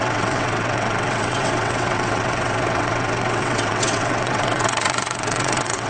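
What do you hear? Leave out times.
16mm film projector running: a steady mechanical whir over a low hum.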